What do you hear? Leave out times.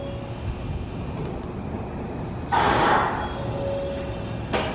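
JR West 227 series electric train standing at the platform.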